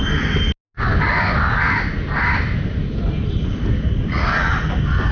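A bird giving short harsh calls, three about half a second apart and then two more near the end, over a steady low background noise. The sound cuts out completely for a moment about half a second in.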